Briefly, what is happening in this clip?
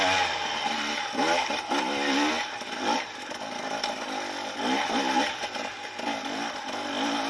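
Dirt bike engine revving up and down again and again as the bike picks its way over rocky ground, with clattering and scraping from the rocks and the bike's chassis over it.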